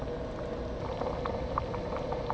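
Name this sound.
simmering pot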